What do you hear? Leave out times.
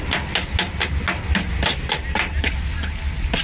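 Steel knife and fork clicking and scraping against a stainless steel steamer pan as meat is chopped and turned in it.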